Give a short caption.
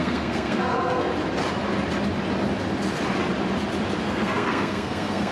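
Freight train's tank cars and covered hoppers rolling past close below, steel wheels on rail making a steady rumble, with scattered clicks as the wheels cross the joints.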